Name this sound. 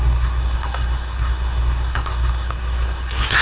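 computer mouse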